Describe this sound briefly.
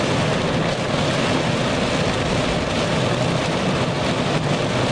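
Heavy wind-driven thunderstorm rain beating steadily on a car, heard from inside the cabin as a loud, even rush of noise.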